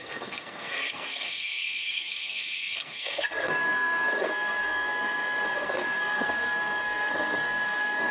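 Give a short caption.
Table saw running.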